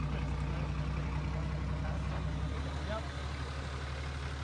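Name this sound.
truck engine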